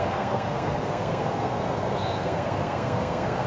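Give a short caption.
Steady outdoor background noise: an even, constant hiss in the woods, with a few faint, short, high chirps scattered through it.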